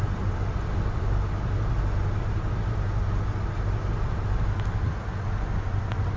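1966 Ford F100 pickup with a 302 (5.0-liter) V8 cruising at steady speed, heard from inside the cab as a constant low engine drone with road noise over it.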